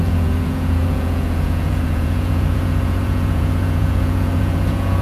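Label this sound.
car engine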